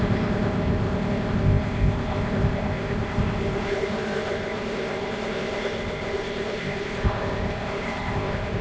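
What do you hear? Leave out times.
Multirotor drone's electric motors and propellers whirring, picked up by the drone's own onboard camera: a steady hum of stacked tones whose pitch wavers slightly up and down as the throttle shifts.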